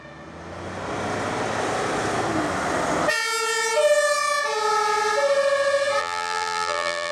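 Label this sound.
siren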